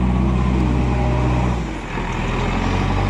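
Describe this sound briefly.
Backhoe loader's diesel engine running under load.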